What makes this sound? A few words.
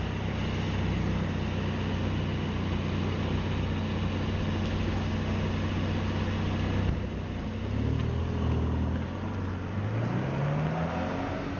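car engine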